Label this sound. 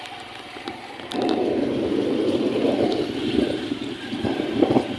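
motorcycle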